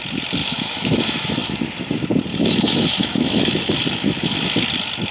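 Wind buffeting the microphone in uneven gusts, over a steady outdoor hiss.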